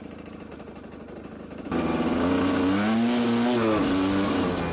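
A GasGas 250 dirt bike's engine running at low speed, then opened up about two seconds in. The engine note climbs and falls back as the bike accelerates, with wind rushing over the camera's microphone.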